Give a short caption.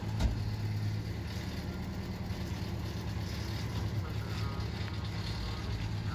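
Pickup truck engine running at a steady idle, a low hum that holds almost unchanged.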